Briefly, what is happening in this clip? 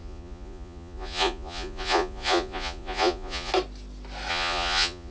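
A hand-held plastic filler spreader scraping filler onto the model's fuselage in a series of short strokes.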